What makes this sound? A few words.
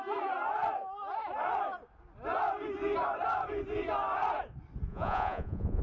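group chant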